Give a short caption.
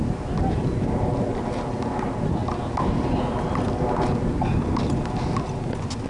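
One-wall handball rally: a small rubber ball being slapped by hands and smacking off the concrete wall and court, an irregular series of sharp claps.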